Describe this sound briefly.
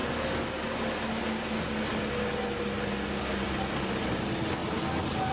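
Hunslet narrow-gauge diesel locomotive running.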